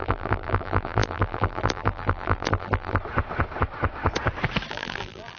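Airsoft gun firing a long full-auto burst: a rapid, even rattle of shots, with a few sharper, brighter cracks among them, stopping about four and a half seconds in.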